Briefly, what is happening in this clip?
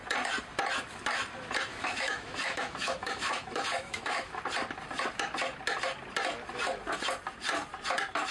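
Hand adze chipping and shaving a wooden djembe shell.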